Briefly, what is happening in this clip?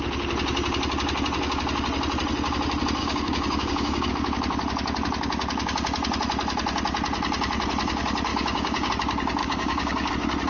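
Single-cylinder diesel engine of a two-wheel công nông tractor running steadily with a fast, even chug as it hauls a loaded trailer along a rutted dirt track.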